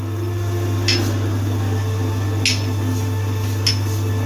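Spinach gravy cooking in a wok, with three short, sharp pops roughly every second and a half over a steady low hum.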